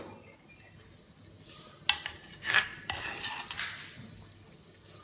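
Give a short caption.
A metal spatula stirring a vegetable stew in an aluminium wok, scraping and clinking against the pan in bursts of quick strokes.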